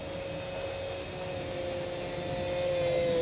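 Twin electric motors and pusher propellers of a foam RC Su-37 model jet whining in flight: a faint steady tone that grows louder as the plane approaches and drops slightly in pitch near the end. The motors are held at high RPM to keep speed, since the broken canard linkage has stalled the wing and left it with no control when slow.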